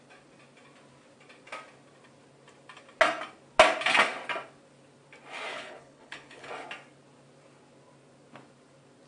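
Metal baking tray with a wire rack set down on a marble countertop: two sharp clanks about three seconds in, then a burst of metallic clattering and rattling, with a few lighter rattles a couple of seconds later as the tray is handled with a towel.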